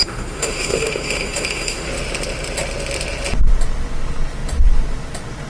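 Stovetop whistling kettle's shrill whistle, cut off just after the start. Then a faint hiss with light ticks for about three seconds, and two loud thuds about a second apart near the end.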